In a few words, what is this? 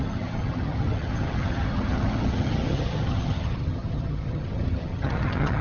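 street traffic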